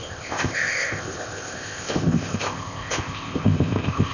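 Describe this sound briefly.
Crows cawing several times over background voices and scattered knocks.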